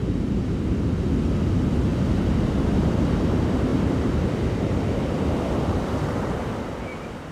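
Ocean waves washing in as a steady surf noise that swells slightly, then fades out over the last couple of seconds.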